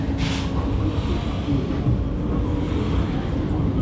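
Open-air funfair ambience: a steady low rumble with a constant mechanical hum running through it, and a short hiss about half a second in.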